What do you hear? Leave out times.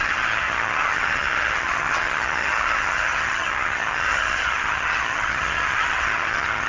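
A large winter roost of hooded crows and rooks cawing all at once: a dense, unbroken chorus of overlapping calls from many birds.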